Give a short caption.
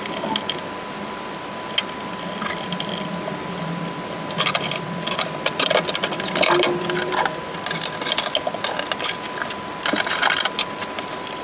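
Irregular clicks and small rattling clatters, like small hard parts being handled, over a steady high-pitched tone.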